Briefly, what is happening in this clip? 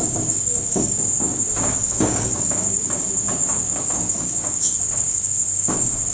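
Whiteboard eraser wiping the board in repeated short rubbing strokes, over a constant faint high-pitched whine.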